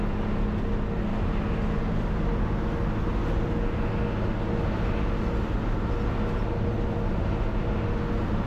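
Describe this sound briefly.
Bus engine running at speed with road rumble.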